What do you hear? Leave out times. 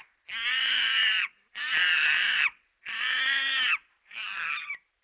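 Two loud animal roars.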